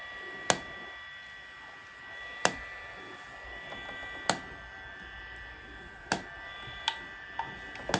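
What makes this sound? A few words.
IPL hair remover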